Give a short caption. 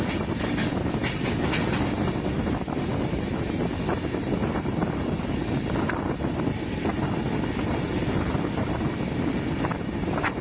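Running noise of an express passenger train heard from its open doorway: a steady heavy rumble of wheels on rail, with scattered sharp clicks from the wheels and wind on the microphone.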